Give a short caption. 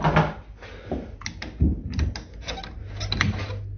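Scattered clicks and knocks from handling a screwdriver and parts inside an open boiler casing.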